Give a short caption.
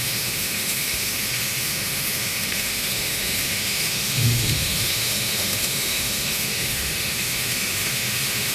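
Chopped onions sizzling in a stainless steel pot as they are lightly sautéed and stirred with a silicone spatula, a steady even hiss. The onions are cooked only until they soften and lose their crunch, not browned.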